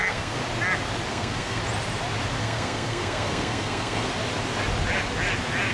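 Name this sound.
waterfowl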